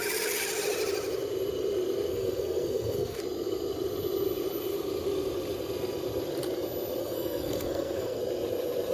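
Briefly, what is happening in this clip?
Electric RC scale crawler trucks running, their motors and gear drivetrains whining steadily as they crawl over dirt and roots.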